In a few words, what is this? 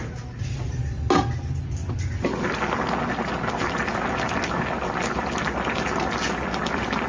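boiling pot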